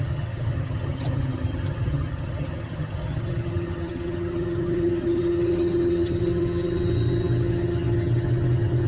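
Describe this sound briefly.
The Rolls-Royce AE 3007 turbofan of an Embraer ERJ-145 spooling up, heard from inside the cabin.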